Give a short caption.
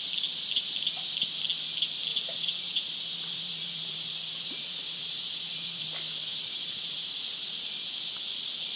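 Steady high-pitched chorus of insects.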